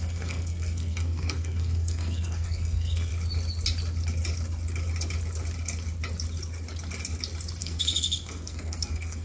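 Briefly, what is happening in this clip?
Steady rain, with drops pattering and dripping close by over a steady low hum. A few short high chirps come through.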